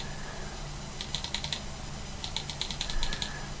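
Computer mouse clicking in two quick runs of about six clicks each, stepping a spin box's value up and down.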